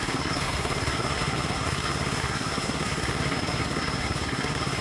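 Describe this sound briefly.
Portable band sawmill's engine idling steadily.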